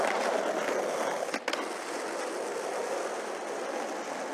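Skateboard wheels rolling fast and loud down a stone-tiled bank, with two sharp clacks of the board about one and a half seconds in, then a steadier, quieter roll.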